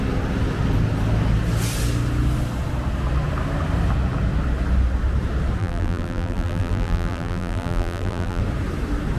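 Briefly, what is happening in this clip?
Steady city street traffic, a continuous low rumble of engines and tyres.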